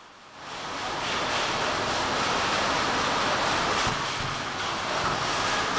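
Steady background noise of a large shopping-centre hall, rising in over the first second, with a single short knock about four seconds in.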